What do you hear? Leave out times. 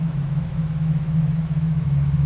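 Steady low hum over faint hiss, with a faint thin whine above it.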